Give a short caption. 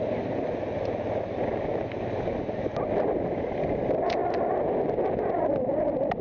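TVS Apache RTR 180 motorcycle running at low road speed, its engine mixed with wind buffeting the microphone.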